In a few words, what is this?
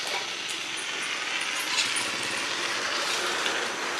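motorbike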